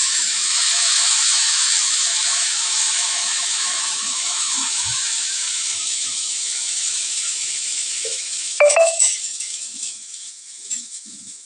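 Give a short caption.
Thin flour batter sizzling on a hot tawa oiled with mustard oil, a steady hiss that slowly dies down.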